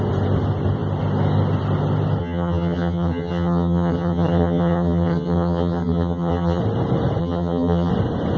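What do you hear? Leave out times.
Intercity passenger coach running at highway speed, heard from inside the cab: a steady engine drone under loud, even road and wind noise.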